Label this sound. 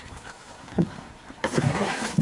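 canoe paddle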